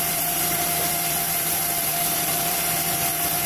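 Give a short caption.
Concrete mixer truck's engine running steadily while its drum discharges concrete down the chute, a constant machine hum with steady tones and no change in speed.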